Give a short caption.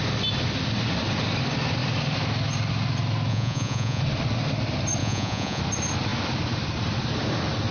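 Steady road traffic of cars and motorcycles running and passing close by, a continuous low engine rumble.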